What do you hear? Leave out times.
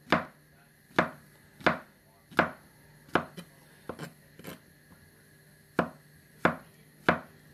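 William Collins NK knife slicing mushrooms on a plastic cutting board.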